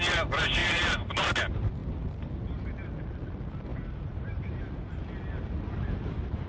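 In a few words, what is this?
radio voice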